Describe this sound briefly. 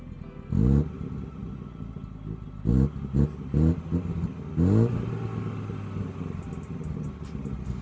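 Stock Mini Cooper S's turbocharged four-cylinder engine and twin centre exhaust, stationary, given repeated short, sharp throttle blips. Each one rises quickly in pitch and drops straight back to idle, some coming in quick clusters.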